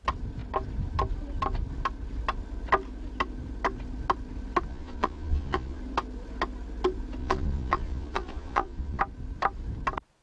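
Iron adze blade chopping into the wood of a carved mask in quick, even strokes, about three a second, over a steady low hum.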